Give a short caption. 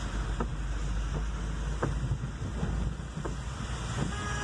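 Steady road noise from inside a car driving on rain-soaked streets: wet tyres on pavement over a low engine hum.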